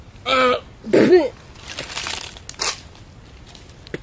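A man's pained coughing and groaning: two short voiced groans in the first second and a half, then breathy exhalations.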